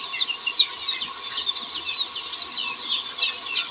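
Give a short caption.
A large flock of young chicks peeping: a dense, continuous chorus of short high cheeps, with a faint steady tone underneath.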